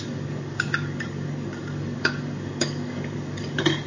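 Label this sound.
cookware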